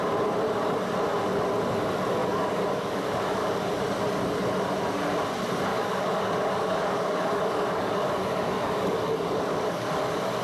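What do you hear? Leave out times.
Steady road and engine noise heard inside the cabin of a moving car, even and unchanging throughout.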